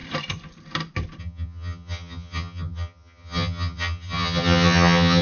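Stihl saw chain being pulled by hand around a chainsaw bar, its links clicking and rattling over the bar rails: scattered clicks at first, then a faster, louder continuous rattle for the last two seconds.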